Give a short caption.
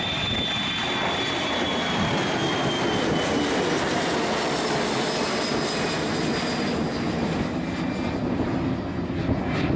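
Boeing 737's CFM56 turbofan engines at takeoff thrust as the jet climbs out past, a loud steady jet noise with a high fan whine that slowly falls in pitch as it moves away.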